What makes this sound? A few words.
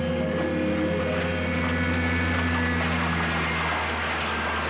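orchestra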